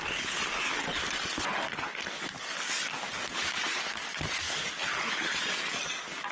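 Ice hockey play: skate blades scraping and hissing on the ice, with sharp clacks of sticks and puck striking several times.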